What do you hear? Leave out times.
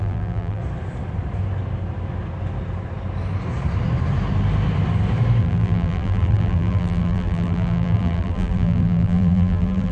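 Scania K310IB coach under way, heard from inside the cabin: the rear engine's low drone with road and tyre noise, rising and falling with the driving.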